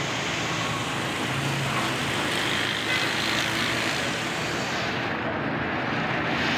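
Steady rushing hiss of a huge built-in cauldron of meat stock boiling hard while it is stirred with a long-handled ladle.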